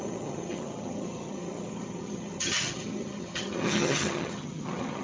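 A motor vehicle's engine running steadily, with two short scraping noises about two and a half and four seconds in.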